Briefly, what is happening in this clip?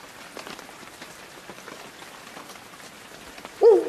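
Light rain falling, a faint steady hiss with scattered drop ticks.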